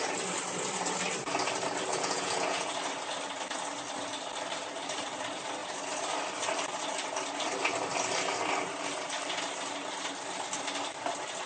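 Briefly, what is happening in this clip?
Square steel tubes clinking and sliding on a steel workbench as they are laid out and aligned, with a few sharp metallic clicks. A steady rushing noise with a low hum runs underneath throughout and is the loudest thing.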